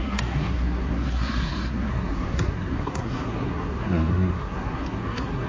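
Metal spoon clinking lightly against a soup bowl a few times over a steady low background hum, with a brief mouth sound of tasting from the spoon about three and a half seconds in.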